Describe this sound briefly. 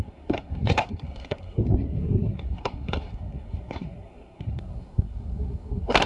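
Rotted wooden window trim boards being pried and pulled loose: repeated sharp cracks, knocks and splintering of wood.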